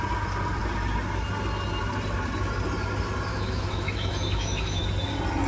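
Dark-ride car running along its track: a steady running noise with thin squealing tones from the wheels that come and go.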